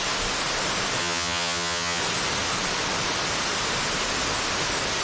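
Steady, even rushing of a small waterfall pouring into a rock pool.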